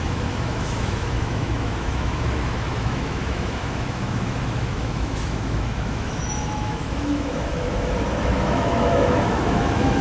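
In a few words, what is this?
bus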